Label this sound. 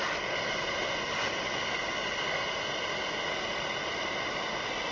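gas torch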